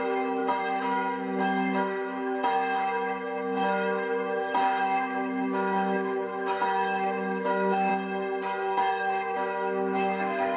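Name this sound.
church bells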